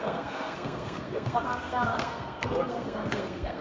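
Footsteps on the hard tiled floor of a station concourse, a few sharp clicks in the second half, among indistinct voices of people nearby.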